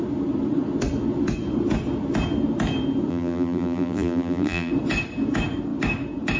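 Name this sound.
hammer on anvil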